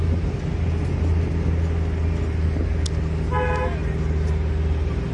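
Steady low engine and road drone heard from inside a moving road vehicle, with one short vehicle horn toot about three and a half seconds in.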